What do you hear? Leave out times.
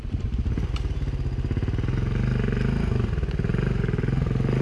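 2008 Honda CRF450R's single-cylinder four-stroke engine running at low revs under the rider's throttle. Its note is mostly steady.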